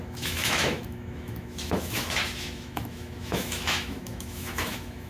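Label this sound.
clicks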